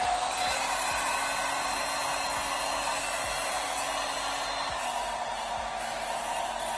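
Handheld hair dryer switched on a moment in, then running steadily on its warm setting, loud and even, a sound likened to a maize mill.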